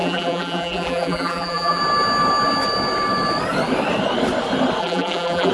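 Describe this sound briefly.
Lathe's electric motor run from a homemade Vosmikrut frequency converter.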